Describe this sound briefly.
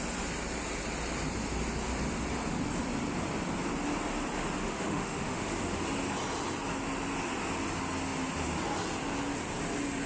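Diesel trucks and a Scania coach driving up the loading ramp onto a ferry's vehicle deck, their engines running as a steady, loud rumble heard from inside the deck.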